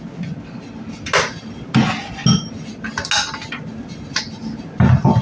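Metal kitchen utensils clinking and knocking against a pan and dishes as zucchini halves are gutted: a string of about seven separate knocks, one with a short metallic ring.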